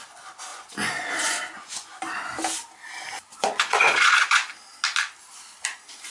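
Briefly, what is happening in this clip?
Hammer taps and metallic clinks in scattered bursts.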